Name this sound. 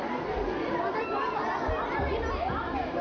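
crowd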